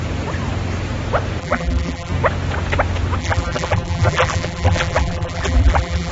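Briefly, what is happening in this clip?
Small game bird dust bathing in a shallow dish of dry dirt: scattered scratching and pattering as it kicks and flicks the soil, in two busy spells, over a low steady hum.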